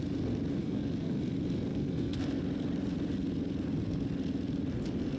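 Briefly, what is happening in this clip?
Yamaha Warrior 350 quad's single-cylinder four-stroke engine running as it is ridden over a dirt trail.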